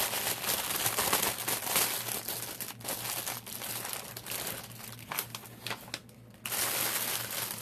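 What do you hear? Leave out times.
Crinkling and rustling of a diamond painting kit's packaging and paper being handled as the inventory sheet is pulled out.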